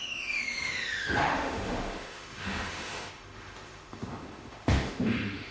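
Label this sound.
thump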